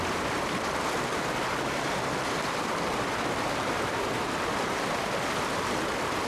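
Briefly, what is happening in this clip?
Floodwater of a swollen river rushing past the bank and churning over a standing wave: a steady, unbroken rushing of turbulent water, the river running high after heavy rain.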